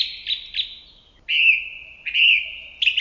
Sound effects > Animals
Beautiful birdsong 8
calm, background, rural, peaceful, environmental, atmosphere, singing, Poland, soundscape, forest, European-forest, natural, ambience, birdsong, outdoor, field-recording, birds, wild